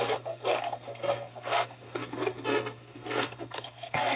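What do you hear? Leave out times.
Close-miked chewing of a powdery ice ball: repeated crunches at an irregular pace.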